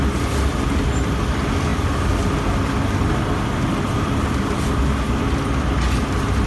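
Steady low rumble of street noise, traffic and machinery, with a faint steady hum above it and a few faint clicks.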